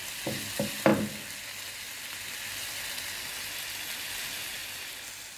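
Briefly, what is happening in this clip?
Shrimp and broccoli sizzling in a frying pan with a steady hiss, while a wooden spatula scrapes and knocks against the pan in quick runs of strokes.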